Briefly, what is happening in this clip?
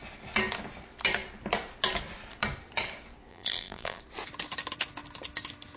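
Metal spoon stirring a thick ricotta and wheat berry filling in a glass mixing bowl, clinking and scraping against the glass.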